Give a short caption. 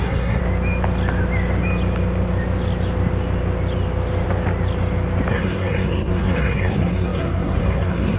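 Outdoor nature ambience: scattered faint bird chirps and twitters over a steady low hum and hiss.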